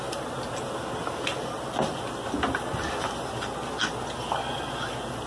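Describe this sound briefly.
Scattered light clicks and taps of a plastic measuring cup and wooden spatula against a frying pan and foil baking tray as meat sauce is scooped and spread.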